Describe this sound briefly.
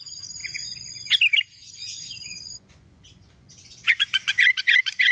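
Sooty-headed bulbul (kutilang) singing. Separate sharp calls come first.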